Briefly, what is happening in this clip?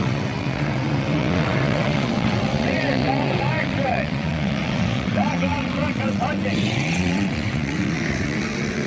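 Several race cars' engines running together, revving up and down in pitch as the cars circle the track and pass by. Voices are heard over them.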